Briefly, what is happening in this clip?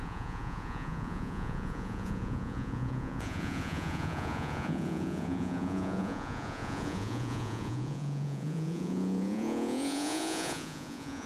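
Modified car engines revving hard while leaving a car meet. The pitch climbs in four long sweeps, and each one cuts off sharply and falls back, with steady engine running in between.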